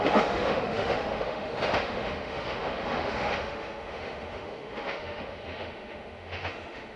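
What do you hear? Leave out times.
Diesel multiple unit running away into a tunnel: its wheels click over the rail joints at uneven intervals while the rumble and the clicks fade steadily.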